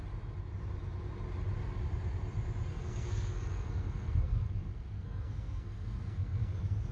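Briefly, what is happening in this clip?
Steady low road and engine rumble heard from inside a car's cabin while it drives in traffic.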